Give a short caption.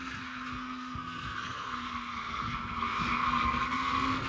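Rear-drive sedan doing donuts: tyres screeching in three long spells while the engine is held at steady revs.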